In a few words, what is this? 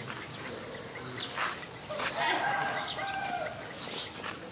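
rooster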